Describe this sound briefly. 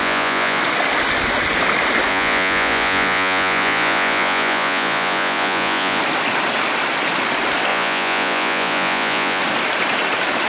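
Shallow rocky stream running over stones and gravel: a steady rushing, babbling water sound that swells gently now and then.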